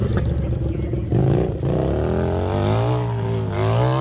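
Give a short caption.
750cc Harley-Davidson V-twin flat track motorcycles revving hard and backing off as they are ridden around a dirt oval, the engine pitch rising in repeated sweeps.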